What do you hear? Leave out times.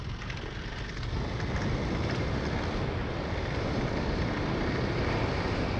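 Motorcycle engine running under way, mixed with wind rushing over a head-mounted camera's microphone.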